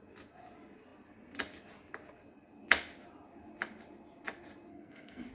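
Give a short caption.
Kitchen knife chopping a green chilli on a wooden cutting board.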